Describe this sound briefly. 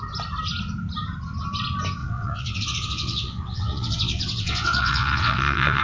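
Small birds chirping and twittering in a continuous chorus over a low steady rumble.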